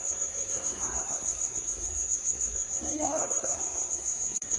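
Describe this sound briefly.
A continuous high-pitched trill, rapidly pulsing and steady in pitch, with faint muffled voice-like sounds coming and going underneath.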